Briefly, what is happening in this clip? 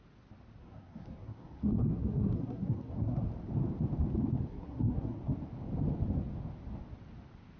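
Thunder from a thunderstorm: two long rolling peals.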